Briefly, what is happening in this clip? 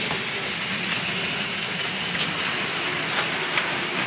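Several battery-powered Plarail toy Shinkansen trains running together on plastic track: a steady whir of their small motors and wheels, with a few sharp clicks.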